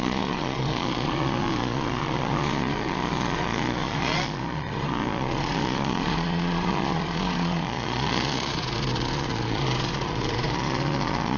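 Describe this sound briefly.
Honda FourTrax ATV engine running as it is ridden along a trail, its revs rising and falling with the throttle.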